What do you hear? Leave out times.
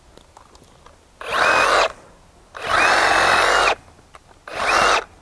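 Ryobi One+ HP cordless reciprocating saw cutting through tree branches in short runs.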